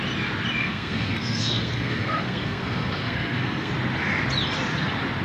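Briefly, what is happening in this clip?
Outdoor ambience: a steady background hum and hiss with short bird chirps scattered throughout.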